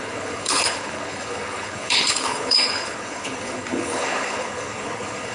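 Manual lever-operated band saw tooth setter being worked: sharp metal clicks and clanks as the lever is pressed to bend the teeth and moved back to advance the blade to the next teeth. About five clanks, the loudest at the start and just after two and a half seconds in, the latter ringing briefly.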